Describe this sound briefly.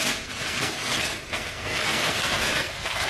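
Gift bags and wrapping rustling and crinkling as they are handled, swelling and fading unevenly with a few sharper crackles.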